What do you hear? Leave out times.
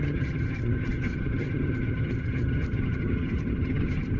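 Piaggio X9 Evo maxi-scooter riding at road speed: a steady engine drone under heavy low wind rumble on the onboard microphone, the engine note shifting slightly in pitch as the speed changes.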